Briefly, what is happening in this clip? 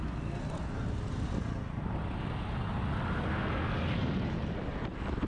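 Motorcycle riding along a town street, heard from the pillion seat: the bike's engine with steady road and wind rush, loud and unbroken.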